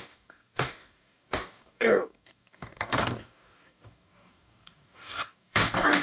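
A series of sharp knocks and thumps, about six hits in the first half and more scattered later, with a short falling pitched sound near the middle and a longer pitched sound near the end.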